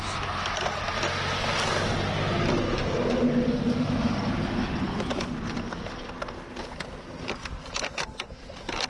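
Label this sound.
car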